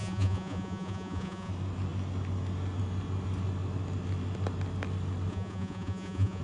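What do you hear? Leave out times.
Steady low hum of kitchen machinery running, with a few faint clicks.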